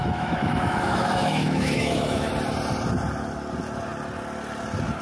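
A three-wheeled CNG auto-rickshaw's engine passing close by. It grows louder to a peak about two seconds in, then fades as it drives away.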